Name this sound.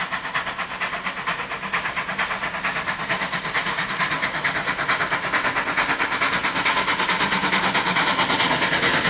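steam train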